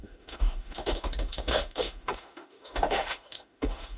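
Knife cutting and scraping at the underside of a wall cabinet: a string of irregular sharp clicks and short scrapes.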